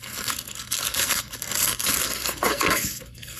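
Small clear plastic bag crinkling and rustling as it is handled, in irregular bursts, with a sharper crackle about two and a half seconds in.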